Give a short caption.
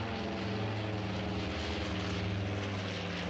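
Nord Noratlas's two Bristol Hercules radial engines and propellers running steadily as the aircraft flies past overhead, a loud continuous sound whose pitch wavers slightly as the two engines beat against each other.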